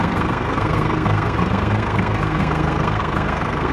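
Tractor engine running steadily with a fast, even knocking beat.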